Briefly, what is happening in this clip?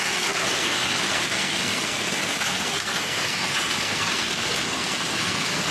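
Several battery-powered Plarail toy Shinkansen trains running on blue plastic track: a steady whir of small motors and gears with wheels rattling over the track.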